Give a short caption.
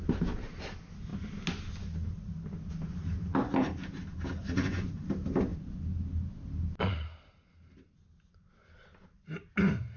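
Hands rubbing and knocking around a fibreglass well inside a boat hull.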